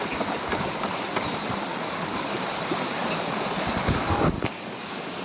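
Steady rushing of wind and surf at a beach, with a low rumble of wind buffeting the microphone about four seconds in; the sound changes abruptly just after.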